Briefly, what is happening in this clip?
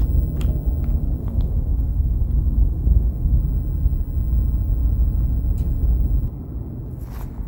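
Wind buffeting the microphone, a steady low rumble, with scattered light clicks.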